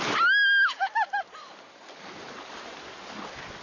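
A woman's high scream, held about half a second, then three short yelps, as an inflatable raft runs whitewater rapids. Rushing and splashing river water runs under them and continues after the cries stop.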